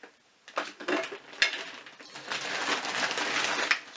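Rustling and crinkling of a woven plastic shopping bag being rummaged through, building up over the last second and a half, with a single sharp knock about one and a half seconds in.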